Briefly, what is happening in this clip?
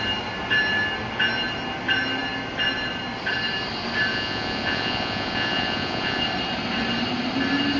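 Amtrak ACS-64 electric locomotive pulling its Amfleet coaches out of the station: a motor whine rises in pitch as it accelerates, over the steady rolling of the cars on the rails.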